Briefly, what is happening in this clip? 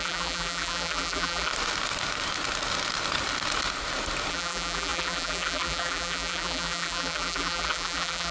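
T-bone steak sizzling in a wire grill basket over campfire coals: a steady hiss with scattered sharp pops and crackles.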